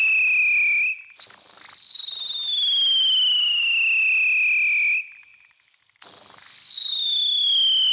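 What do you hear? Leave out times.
Cannon Brand Ninja Stars Shuriken ground spinner firework whistling loudly.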